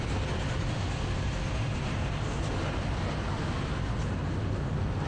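Steady city street noise: a constant low rumble under an even hiss, with no clear voices standing out.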